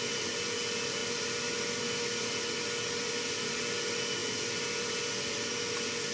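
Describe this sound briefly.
Arc welding on a steel pipe against the steady rush and hum of engine-room machinery.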